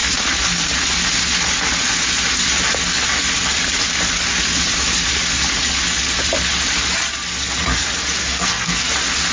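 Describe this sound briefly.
Food sizzling and frying on a hot iron griddle, stirred and turned with a metal spatula, with many small clicks and a couple of sharper knocks late on.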